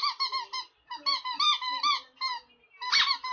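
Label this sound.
squeak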